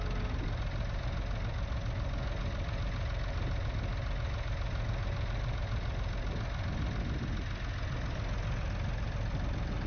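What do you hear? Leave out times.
1965 David Brown 770 Selectamatic's 2.4-litre three-cylinder diesel engine running steadily under load, pulling a two-furrow mounted plough through the soil.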